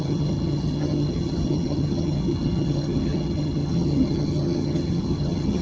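Boeing 737-800's CFM56 jet engines at low thrust, heard inside the cabin: a steady low rumble with a steady high whine over it, as the aircraft moves slowly on the ground before the takeoff roll.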